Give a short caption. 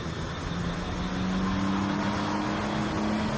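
A motor vehicle's engine passing by.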